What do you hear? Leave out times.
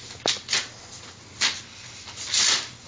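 Paper rustling and crinkling as an envelope is handled and opened by hand, in a string of short bursts.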